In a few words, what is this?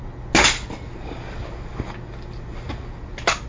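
air rifle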